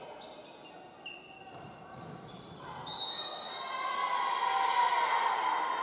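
Sneakers squeaking on a hardwood gym floor during a volleyball rally, then players and spectators cheering and shouting from about three seconds in, growing louder toward the end, in a large echoing gym.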